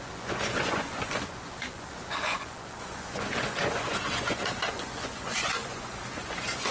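Scattered rustling and small sharp clicks of hands at work: handling a persimmon bonsai's pruned root ball on the bench and rummaging in a plastic bag of potting soil.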